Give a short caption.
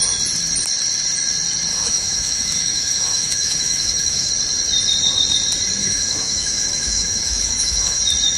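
Rainforest insects such as cicadas and crickets droning in several steady high-pitched tones.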